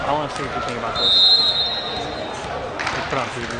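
Gymnasium ambience during a volleyball rally: faint voices of players and spectators echoing in the hall and ball impacts on the hardwood court. About half a second in, a steady high whistle sounds for over a second, typical of the referee's whistle that signals a serve.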